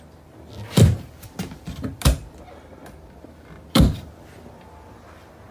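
Travel trailer storage cabinet doors being opened and shut: three loud thunks, with a few lighter clicks between them.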